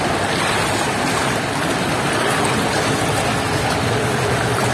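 Steady wash of wind and choppy sea water lapping against a stone seafront.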